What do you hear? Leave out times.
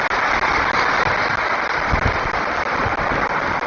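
Distant fireworks going off irregularly, single sharp pops and a few deeper thumps, over a steady hiss.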